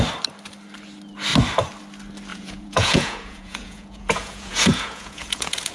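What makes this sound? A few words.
axe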